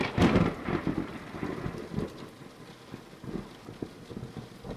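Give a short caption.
Thunderstorm.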